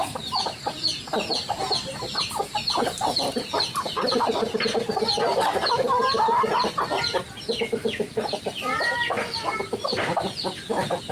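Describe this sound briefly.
Village chickens, roosters and hens, clucking as they forage.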